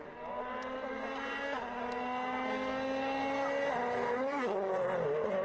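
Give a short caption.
2017 World Rally Car engines at full throttle, turbocharged 1.6-litre four-cylinders.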